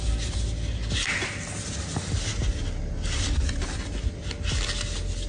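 Hands handling packaging: rustling and rubbing of paper and box with scattered light clicks, and one sharp click about a second in.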